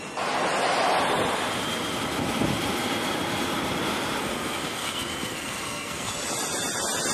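F/A-18 Hornet jet engines running: a steady rush of noise that comes in suddenly about half a second in, with a high whine joining it about two-thirds of the way through.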